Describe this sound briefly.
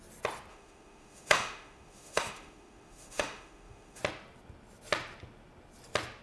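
Chef's knife chopping tomatoes on a wooden cutting board.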